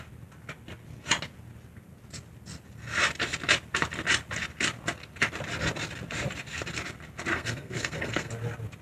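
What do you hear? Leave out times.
Small scissors cutting paper.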